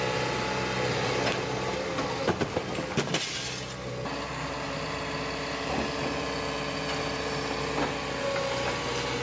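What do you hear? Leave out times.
JCB tracked excavator's diesel engine running as its hydraulic demolition grab tears into a brick house's roof.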